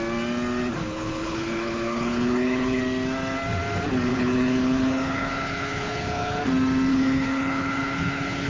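Formula One car's 3-litre V10 at high revs under full throttle, heard from the car's onboard camera, with three quick upshifts about 1, 4 and just under 6.5 seconds in. Each shift drops the pitch before it climbs again, and each climb is slower than the last, nearly level in the top gear.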